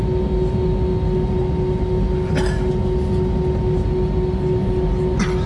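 Cabin noise of an Airbus A321 taxiing, heard from a window seat: a steady low rumble of the engines and rolling gear with a constant hum. A couple of short rattles or clinks break through, about a third of the way in and near the end.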